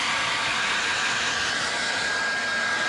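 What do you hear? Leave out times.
Handheld hair dryer running steadily, blowing hot air onto freshly spray-painted motorcycle fairing to speed drying: an even rush of air with a faint fan whine.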